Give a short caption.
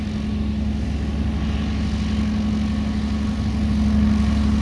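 Light single-engine airplane taxiing: a 1973 Cessna A185F's six-cylinder Continental engine and propeller running steadily at taxi power.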